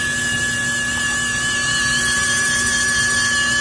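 RP900A 3D printing pen's small filament-feed motor running very quietly, a faint steady hum with a thin high whine, extruding filament; about 50 decibels a few inches away.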